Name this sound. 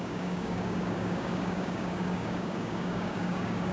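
train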